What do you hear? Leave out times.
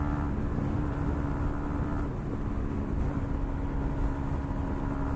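KTM 200 Duke single-cylinder engine running steadily at highway cruising speed, around 100 km/h, with heavy wind rush on the microphone.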